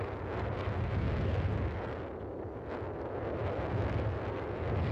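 Wind rushing and buffeting on the microphone of a moving 150 cc motorcycle, with the bike's engine running underneath, swelling and easing in strength.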